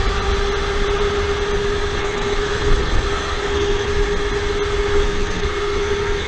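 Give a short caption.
Electric go-kart motor whining as the kart drives.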